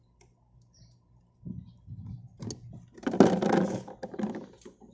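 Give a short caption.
Hands working on motorbikes: light clicks and rattles of a screwdriver, wires and plastic body parts.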